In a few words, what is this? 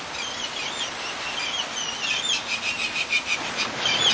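waves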